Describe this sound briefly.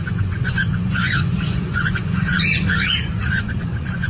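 Cockatiels chirping continuously in quick, repeated short notes, with a few louder rising calls, over a steady low hum.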